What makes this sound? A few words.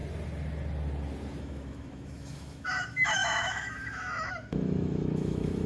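rooster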